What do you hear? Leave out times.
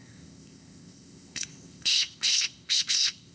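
Black francolin (kala teetar) calling.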